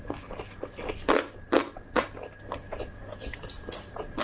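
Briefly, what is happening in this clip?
Close-miked eating: crunchy bites and chewing of crisp fried food and lettuce, many short crackling crunches, with longer slurps of noodles in the later part.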